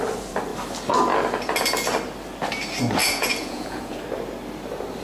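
Metal clinks and knocks from a gym weight machine being set up and mounted: a few sharp clanks about a second in, a cluster around two seconds and another around three seconds.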